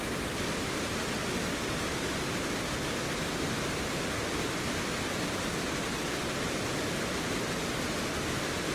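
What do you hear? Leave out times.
Flood water pouring over the stone lip of a reservoir's bellmouth overflow spillway and down its shaft: a steady rushing of falling water.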